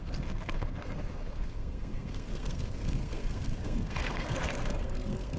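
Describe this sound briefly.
Mountain bike being ridden, heard from a camera on the rider: a steady low rumble of tyres and wind on the microphone, with scattered clicks and rattles from the bike.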